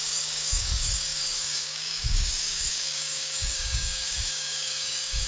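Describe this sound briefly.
Angle grinder with a flap disc grinding the bare steel of a car's chassis frame clean for welding: a steady high whine under a harsh grinding hiss, with uneven low thumps.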